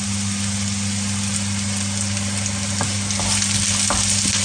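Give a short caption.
Crushed garlic sizzling as it browns in hot oil in a nonstick pan, stirred with a wooden spoon that gives scattered taps and scrapes.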